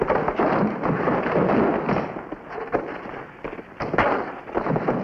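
Fistfight sound: scuffling and blows landing, with a sharp hit about four seconds in.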